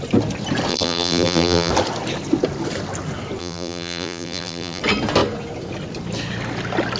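Handling noises on a small fishing boat while a freshly caught squid is dealt with: a sharp click about half a second in, then scattered faint knocks and rustles. A low steady hum comes in near the end.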